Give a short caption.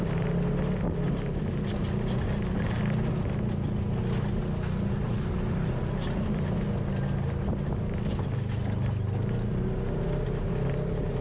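Polaris RZR side-by-side's engine running steadily as it drives along a dirt trail, with wind buffeting the microphone and scattered small knocks from the tyres on the ground.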